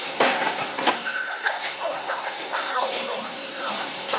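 Food sizzling on a tabletop barbecue grill, a steady hiss, with a few sharp clicks of metal tongs.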